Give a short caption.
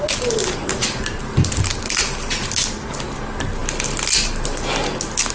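Shells of cooked red shrimp being cracked and torn apart by hand: scattered sharp crackles and snaps at an irregular pace, a few louder than the rest.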